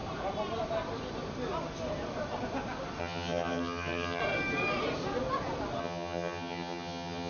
waiting for the shuttle to pick the passengers to the plane. talks, hiss of the nearby plane